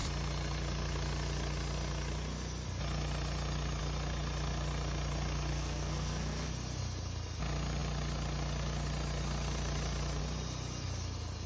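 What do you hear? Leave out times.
Woodmizer LT15 portable bandsaw mill running steadily.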